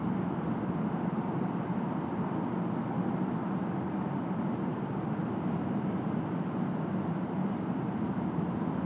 Avro Way
Cars, tree leafs